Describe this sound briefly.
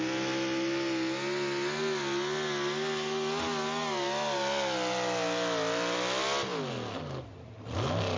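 Super stock two-wheel-drive Chevrolet Silverado pulling truck's engine at full throttle dragging the pulling sled.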